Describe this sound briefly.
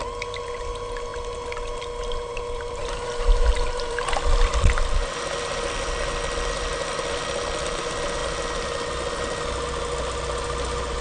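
KitchenAid electric hand mixer running, its wire beaters whisking egg whites and powdered erythritol in a glass bowl into stiff-peak meringue: a steady motor whine over a wet whisking noise, shifting in pitch a couple of times.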